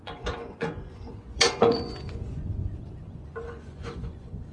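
Steel brush guard clanking against the front frame of a Kubota L4701 tractor as it is fitted into place: a handful of metallic knocks with a short ring. The loudest comes about one and a half seconds in.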